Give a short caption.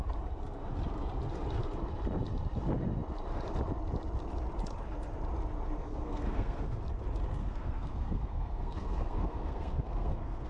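Electric bike riding over a rough dirt trail: a steady rumble and rattle of tyres and frame over rocks, peppered with clicks and knocks, with wind buffeting the microphone.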